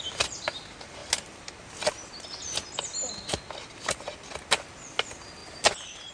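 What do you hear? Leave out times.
A fixed-blade knife shaving a split wooden branch.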